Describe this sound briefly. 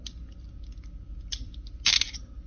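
Stainless steel ASP Sentry handcuff and key being worked at the lock: a few faint metallic clicks.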